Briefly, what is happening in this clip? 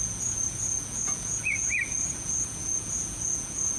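Crickets chirring in a steady, fast-pulsing high chorus.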